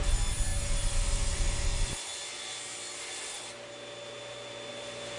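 Table saw crosscutting a hollow plywood column on a crosscut sled, wood rubbing and rasping against the blade and sled. A heavy low rumble stops suddenly about two seconds in, leaving a steady hum and a hiss that fades away shortly after.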